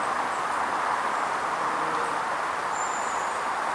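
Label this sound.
birds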